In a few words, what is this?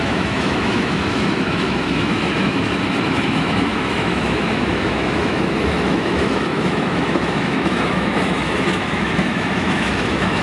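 freight train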